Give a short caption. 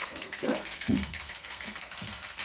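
Wind-up clockwork toy chicks hopping, their spring mechanisms giving a rapid, steady ticking and clicking.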